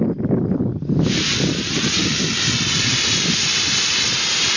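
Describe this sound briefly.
Foot-long sugar-propellant (rocket candy) motor of about 450 grams firing in a static test.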